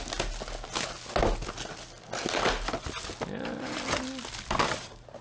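Cardboard trading-card box being handled and opened by hand: a handful of sharp crackles and taps, spread about a second apart, as the box and its flaps are pulled open.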